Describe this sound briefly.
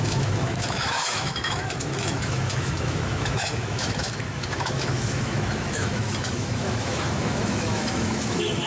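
Steady street traffic noise with voices in the background, and scattered clinks of a ladle against the pot and cups as soup is served.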